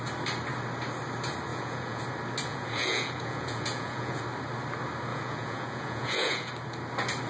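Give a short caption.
Cats' paws lightly tapping and batting at a glass tabletop, a few faint taps over a steady room hum.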